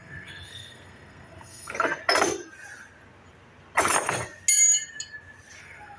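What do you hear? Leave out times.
Metal hand tools and loose engine parts clinking and clattering as they are picked up and set down, in about a dozen short, irregular bursts.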